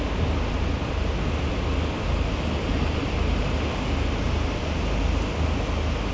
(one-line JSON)
{"title": "Henrietta St, Whitby, UK - under the east cliff ... incoming tide ...", "date": "2019-05-17 11:10:00", "description": "under the east cliff ... incoming tide ... lavalier mics clipped to bag ... bird calls from ... fulmar ... herring gull ... rock pipit ... the school party wander back ... all sorts of background noise ...", "latitude": "54.49", "longitude": "-0.61", "altitude": "21", "timezone": "Europe/London"}